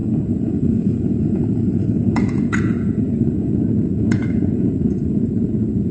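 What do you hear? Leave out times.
Light glassy clinks of a glass petri dish and its lid being handled and closed.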